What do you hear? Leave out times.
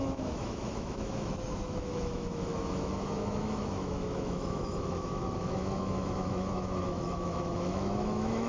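Two-stroke twin-cylinder snowmobile engine cruising along a trail, its pitch rising and falling with the throttle.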